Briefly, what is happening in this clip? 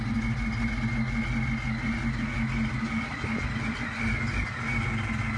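Vortech-supercharged 5.0 L V8 of a 1992 Ford Mustang LX running at a steady idle, with a steady high whine above the engine note.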